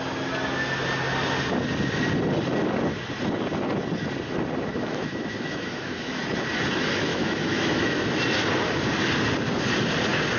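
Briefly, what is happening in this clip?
Boeing 737-700's CFM56-7B turbofan engines at takeoff thrust during the takeoff roll.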